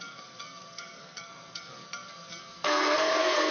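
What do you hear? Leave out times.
Nickel Plate Road 765, a 2-8-4 Berkshire steam locomotive, sounding its steam whistle: three long blasts.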